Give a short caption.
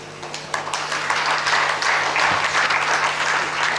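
Audience applauding in an auditorium.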